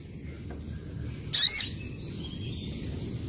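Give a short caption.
Sunbird (sogok ontong) calling.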